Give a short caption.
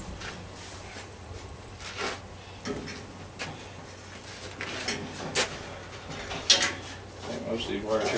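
Scattered light clicks and taps of hands and tools handling a furnace's sheet-metal cabinet.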